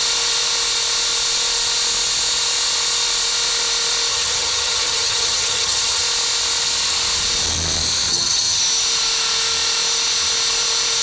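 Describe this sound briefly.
Hovering RC aircraft's electric motors and rotors whining steadily, heard from its own onboard camera.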